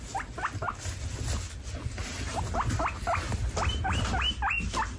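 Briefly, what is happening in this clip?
Guinea pigs squeaking.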